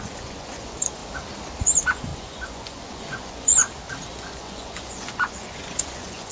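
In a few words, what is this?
hawfinch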